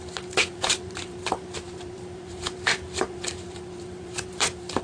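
Tarot cards being shuffled and handled: irregular, crisp clicks and snaps of the cards, over a faint steady hum.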